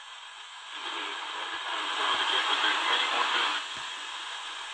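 Tecsun DR-920C portable radio's speaker hissing with medium-wave static as its analog dial is tuned across the top of the AM band. A weak station's voice comes faintly through the noise from about a second in and fades near four seconds.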